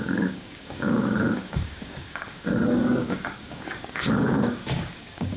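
Border Collie–Labrador cross puppy growling in short play growls, about five in a row, as it mouths and tugs a toy, with light clicks and knocks in between.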